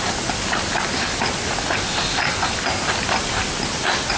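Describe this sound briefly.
A person chewing a mouthful of omelette.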